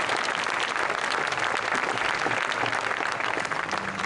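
Audience applauding, many hands clapping, growing slightly thinner towards the end. A low steady tone comes in just before the end.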